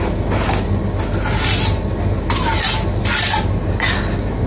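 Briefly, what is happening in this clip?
A steel bricklaying trowel scraping mortar against brick in a string of short, separate strokes, as mortar is worked into the joints of new brickwork. A steady low hum runs underneath.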